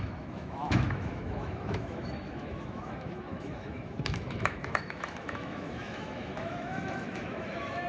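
A gymnast's tumbling pass lands on a sprung floor-exercise mat with a heavy thud about half a second in, then a lighter thud. Over the steady chatter of a gym crowd, a few sharp claps come around the middle.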